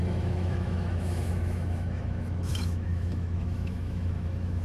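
Toyota Land Cruiser 80 series engine idling with a steady low hum, and a couple of faint rustles of a hand on the seat covers.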